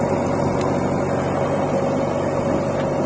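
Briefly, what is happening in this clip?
Diesel engines of a JCB 3DX backhoe loader and an Eicher 485 tractor running steadily, with a couple of short knocks.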